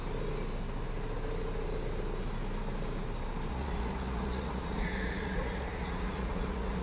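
Sodi RT8 rental go-kart engine idling steadily, picked up close by a camera mounted on the kart itself, with a brief higher tone about four and a half seconds in.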